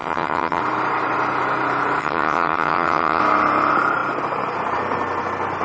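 Honda NT700V motorcycle's V-twin engine running at road speed under wind and road noise. It swells a little louder for a couple of seconds, then eases back about four seconds in.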